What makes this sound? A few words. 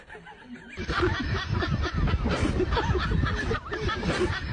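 laughter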